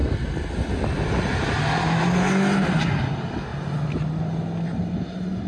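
Two Volkswagen Virtus sedans accelerating hard from a standing start in a drag race: a stock GT with the 1.5 TSI four-cylinder and a stage-1-tuned 1.0 TSI three-cylinder. Their engine note rises and grows loudest about two and a half seconds in, then fades as they pull away.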